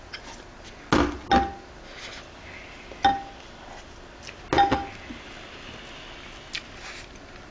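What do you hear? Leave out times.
Metal spoon clinking and scraping against a ceramic rice bowl and an earthenware pot while eating. About a dozen sharp clinks come at irregular intervals, some ringing briefly, with softer scrapes and eating noises between them.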